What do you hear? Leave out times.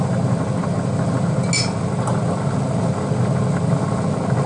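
Steady mechanical hum of a kitchen fan while a saucepan heats on an induction hob, with three sharp taps of utensils against the aluminium saucepan.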